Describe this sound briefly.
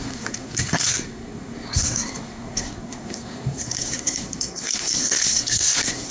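A baseball card pack's wrapper being torn open and crinkled by hand, in several short rustles.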